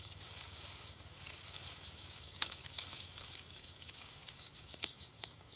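Steady high-pitched insect chorus of forest insects, with one sharp click about two and a half seconds in and a few lighter ticks near the end.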